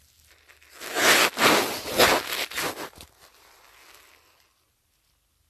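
Rustling and scraping from a handheld phone's microphone being jostled and rubbed against bedding and clothing, in several loud bursts over about two seconds, then dropping to near silence near the end.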